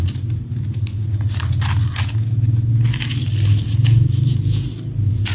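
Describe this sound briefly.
Sheet of origami paper being folded and creased by hand on a wooden tabletop: scattered crinkles, rustles and sharp creasing clicks.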